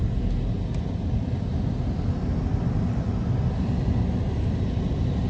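Steady low rumble of a car driving through town, road and engine noise heard from inside the cabin.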